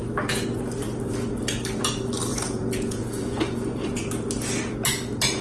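Spoon clinking and scraping against a bowl: a run of irregular light taps, with a sharper one about five seconds in.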